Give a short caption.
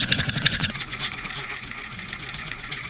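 Boat motor noise heard through an underwater camera.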